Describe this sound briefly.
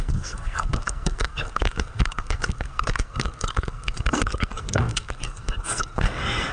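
Close-miked mouth sounds and hand rubbing on a microphone's grille.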